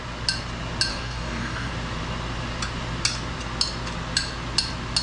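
Metal spoon clinking and tapping against a glass dish and a small steel pot, a dozen or so sharp irregular taps, as spices are spooned into hot oil.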